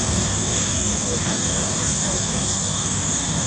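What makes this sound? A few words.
background noise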